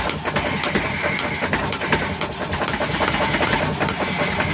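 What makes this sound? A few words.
hammer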